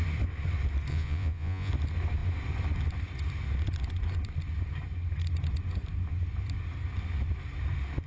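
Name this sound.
car engine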